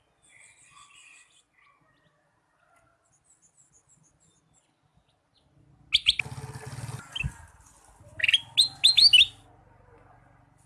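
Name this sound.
bulbul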